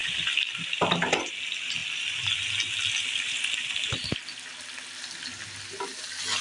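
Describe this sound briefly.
Cubed potatoes sizzling in a little oil in a kadai as they brown, stirred and scraped with a wooden spatula, with a few knocks of the spatula against the pan.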